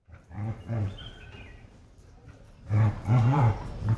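Dogs growling in rough play: short bouts of low growls, loudest in the last second and a half, with a faint high whine a little over a second in.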